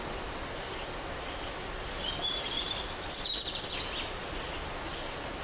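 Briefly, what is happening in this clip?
Songbirds singing in the background over a steady outdoor hiss: several short phrases of quick high notes.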